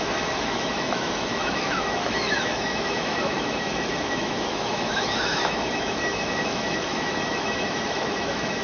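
Boeing 787-9 climbing out after takeoff, its Rolls-Royce Trent 1000 turbofans heard as a steady, even rush of jet noise. A few faint chirps come through about two and five and a half seconds in, and the sound cuts off suddenly near the end.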